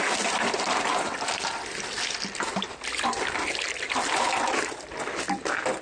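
Water poured from a plastic watering can's spout, trickling and splashing over a uPVC window frame and its metal hinges to rinse off washing-up liquid.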